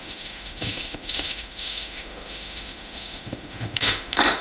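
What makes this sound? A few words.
plastic pouch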